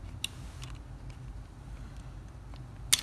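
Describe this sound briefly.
Small clicks, taps and knocks of plastic parts and a small screwdriver as a PlayStation 4 controller is taken apart and its circuit board is lifted and handled.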